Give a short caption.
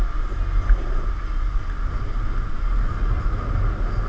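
Wind buffeting a bike-mounted GoPro's microphone while cycling, over the low rumble of tyres rolling on a brick-paved path, with a steady mid-pitched hum underneath.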